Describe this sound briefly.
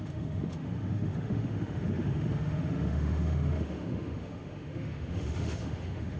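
Truck driving over a rough, broken mountain road: a steady engine and road rumble with constant rattling and knocking from the vehicle.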